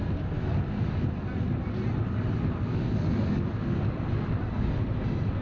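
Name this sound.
car engine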